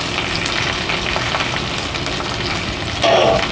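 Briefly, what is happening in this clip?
Trout fillet frying in a cast iron skillet: a steady sizzle.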